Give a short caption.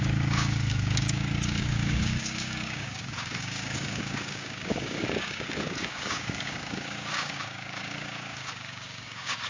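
Four-wheeler (ATV) engine running under load as it drives off the blocks and pulls a tow-behind disc harrow through brushy, stony ground, with repeated sharp knocks and clatter from the disc over branches and stones. The engine pitch rises a little.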